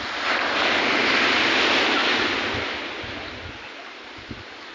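Sea surf: a small wave breaks and washes up the sand, a rushing sound that swells about half a second in and fades away over the next few seconds. Light wind rumbles on the microphone underneath.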